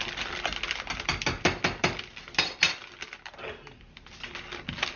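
Plastic deli-meat and cheese packaging crinkling and crackling as slices are peeled out by hand, in quick, irregular clicks.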